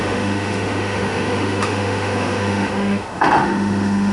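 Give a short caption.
Hoover Dynamic front-loading washing machine with its motor humming steadily as it turns the drum of wet laundry, trying to re-balance the load before the spin.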